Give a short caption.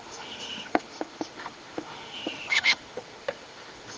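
Pineapple conures, a colour form of the green-cheeked conure, calling while mating: short, high notes repeated in small clusters, with scattered sharp clicks in between.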